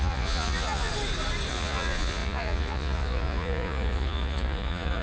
Wai Tan, Huangpu District - walk
Many tourists coming and going, The Bund (Wai Tan), Ship in the river, Binaural recording, Zoom H6+ Soundman OKM II
Huangpu, Shanghai, China, 25 November 2013